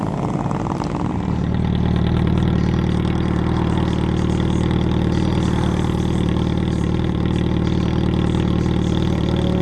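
Several motorcycles idling together, then from about a second and a half in a single motorcycle engine idling steadily close by.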